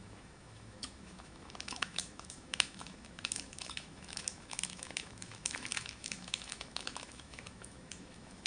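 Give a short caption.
Foil candy wrapper crinkling and crackling as it is unwrapped by hand.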